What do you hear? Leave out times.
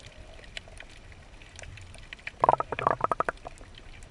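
Underwater sound picked up by a submerged camera.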